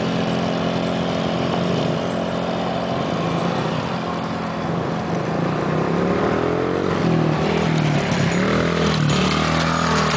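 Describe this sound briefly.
Small engines of a youth quad and a mini dirt bike running, their pitch rising and falling as the riders rev and ease off.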